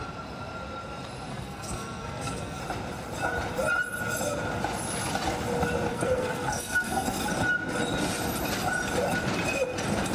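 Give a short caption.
A Peter Witt tram running past close by with a low motor hum.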